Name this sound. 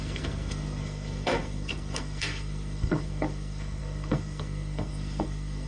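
handling noise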